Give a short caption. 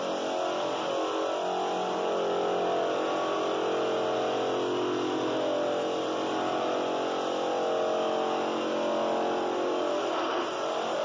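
Drum floor sander running as it sands a hardwood floor, together with a Ridgid shop vacuum pulling the dust through a cyclone separator in place of the sander's own blower.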